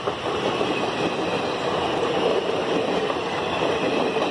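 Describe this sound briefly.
Loaded passenger coaches rolling past close by.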